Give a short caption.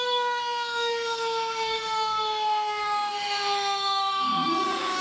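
Fire engine siren sounding one long wail whose pitch slides slowly and steadily down through the whole stretch.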